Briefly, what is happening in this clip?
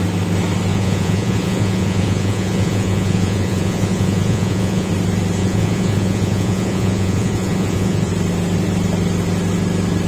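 1994 Bompani BO27027 washer-dryer running mid-cycle.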